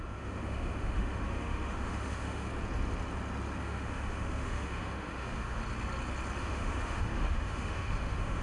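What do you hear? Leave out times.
SHACMAN dump truck's diesel engine running steadily.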